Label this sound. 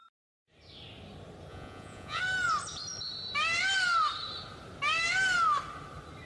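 peacock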